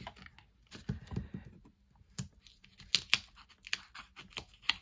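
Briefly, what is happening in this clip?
Hands handling paper scrapbook embellishments: soft rustling with scattered small clicks and taps as a paper piece is fitted and pressed onto the page.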